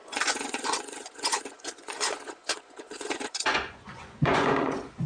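Vegetable peeler scraping the skin off a raw horseradish root in quick short strokes. Near the end the root is rubbed across a flat cheese grater in a longer, rougher scrape.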